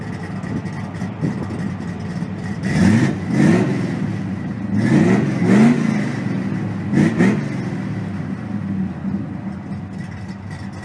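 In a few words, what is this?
car engine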